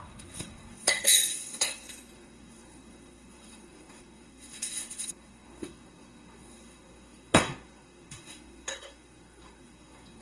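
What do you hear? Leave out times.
Stainless steel cocktail shaker and glassware being handled.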